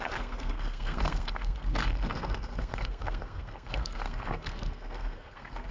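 Mountain bike being ridden over rough ground: a steady wind rumble on the microphone with many irregular clicks and rattles of the bike over the terrain.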